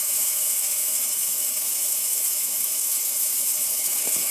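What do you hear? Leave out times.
A hose sprayer blasting water onto a metal gas grill and the concrete under it, a steady hard hiss of spray and splashing.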